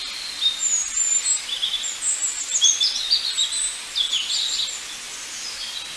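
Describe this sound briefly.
Small birds singing, a dense run of high, quick chirps and trills overlapping one another over a faint steady hiss.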